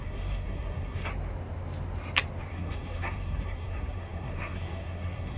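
A borzoi and another dog playing tug-of-war with a plush monkey toy, with a few short, faint high-pitched sounds. There is one sharp click about two seconds in.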